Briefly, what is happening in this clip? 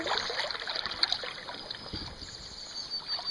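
Kayak paddles dipping into calm creek water: quiet, irregular splashes and drips of paddle strokes, louder in a few passages.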